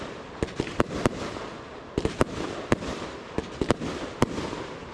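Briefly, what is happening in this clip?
Aerial fireworks display.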